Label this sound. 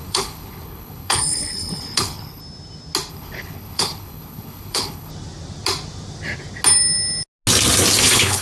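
water tap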